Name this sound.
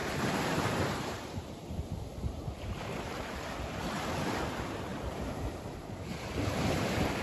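sea waves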